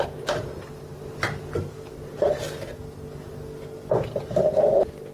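Metal spoon knocking and scraping in a small saucepan of cream, a few light clinks about a second apart, then a sharper knock and a short rattle about four seconds in.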